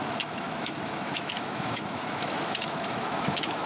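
Willys M38A1 Jeep's original four-cylinder F-head engine running steadily while the Jeep is driven, with scattered sharp clicks and rattles.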